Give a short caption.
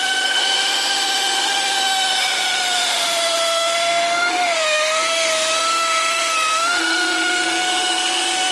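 Electric drill running without a break, spinning a homemade hone inside the bore of an IZh Jupiter-4 motorcycle cylinder to grind it out.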